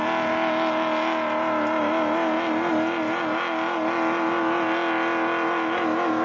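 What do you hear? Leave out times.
Off-road buggy's engine held at full throttle and high revs while its tyres spin, pulling against a tethered wheel loader.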